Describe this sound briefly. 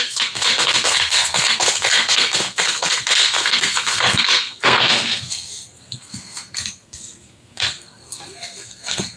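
A deck of cards being shuffled by hand, a fast run of papery clicks with two louder swells.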